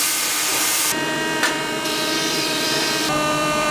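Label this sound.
metal knocking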